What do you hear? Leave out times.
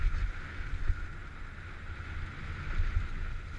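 Steady rushing noise, swelling and fading, under a gusty low rumble of wind buffeting the microphone.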